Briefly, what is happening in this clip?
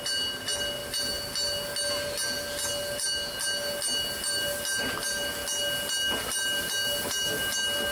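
Class 52 2-10-0 steam locomotive and its train passing slowly over a level crossing, with steady exhaust beats and steam hiss.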